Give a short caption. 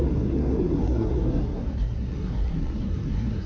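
King Air A100's twin PT6A turboprops heard from the cockpit on the landing roll. The propeller tone drops in pitch.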